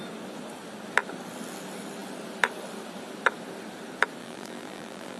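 Steady outdoor hiss with four short, sharp clicks at uneven spacing, the first about a second in and the other three close together in the middle.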